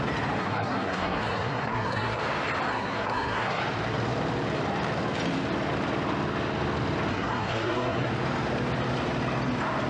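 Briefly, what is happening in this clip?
Komatsu PC490 long-front demolition excavator running its diesel engine under load as its demolition tool breaks into the building's roof and upper wall.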